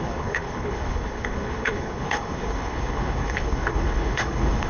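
Flat iron clamping and sliding through hair, giving a scatter of short, sharp clicks at uneven intervals, with the loudest near the end.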